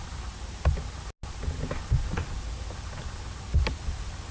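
A few scattered clicks of a computer mouse and keyboard, the loudest near the end, over a steady low hum. The audio drops out completely for an instant about one and a half seconds in.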